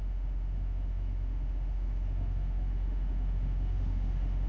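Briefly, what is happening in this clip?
Semi truck's diesel engine idling, heard from inside the sleeper cab: a steady low rumble and hum.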